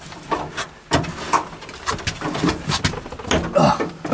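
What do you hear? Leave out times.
A microwave oven being lifted into a van and set down on a wooden worktop: irregular knocks, bumps and scrapes of its casing.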